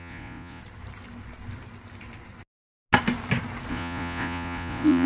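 Chicken and dried-mushroom braise simmering in a wok, the sauce bubbling with a soft steady sizzle. A brief cut to dead silence comes about two and a half seconds in, followed by a couple of sharp clicks.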